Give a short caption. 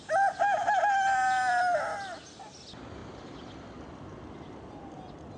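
Roosters crowing.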